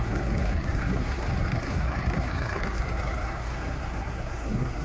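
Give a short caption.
Solis 5015 4WD tractor's diesel engine running steadily under load as it pulls a two-bottom mouldboard plough through hard black soil.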